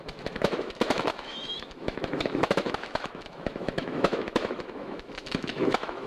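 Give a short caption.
Multi-shot consumer firework cakes going off in a dense barrage of reports with a high wavering whistle over them.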